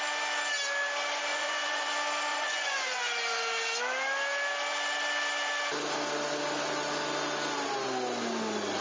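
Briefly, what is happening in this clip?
Einhell TC-SP 204 planer-thicknesser running as a thicknesser, a steady motor whine.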